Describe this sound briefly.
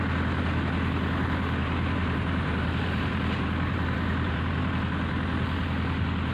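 An engine runs steadily with a low hum.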